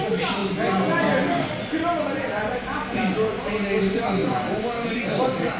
amsterdam, marnixstraat, melkweg cafe
at the melkweg cafe in the afternoon, watching the soccer wm quarterfinal with a group of dutch fans - shouts and screams of pleasure at the end of the game
city scapes international - social ambiences and topographic field recordings